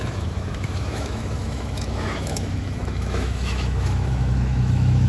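A low, steady motor hum that grows louder toward the end, with a few faint ticks.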